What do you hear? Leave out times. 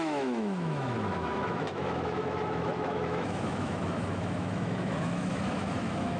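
Sport motorcycle with an aftermarket cone exhaust being revved hard: three quick throttle blips high in the rev range.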